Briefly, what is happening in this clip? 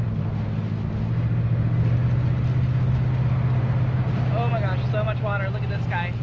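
Car driving through heavy rain on a flooded road, heard from inside the cabin: a steady low engine and road drone under a continuous wash of tyre spray and rain on the windscreen.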